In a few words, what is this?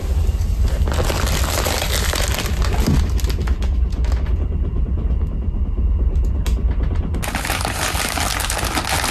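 plastic packaging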